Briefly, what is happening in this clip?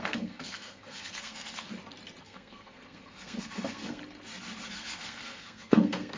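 Sandpaper rubbed by hand over the outside of a wet metal pot.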